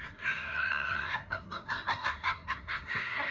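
A high-pitched, drawn-out cry about a second long, followed by shorter choppy cries and another held cry near the end.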